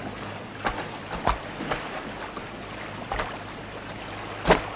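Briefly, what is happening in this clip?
Irregular clicks and pops over a steady hiss and low hum, the crackle of a worn old film soundtrack.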